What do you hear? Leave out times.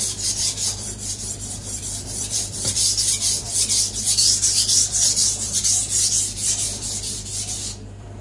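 Zwilling Five Star chef knife's steel blade stroked rapidly back and forth on a wet Naniwa Aotoshi 2000-grit whetstone, a quick rasping scrape on every stroke.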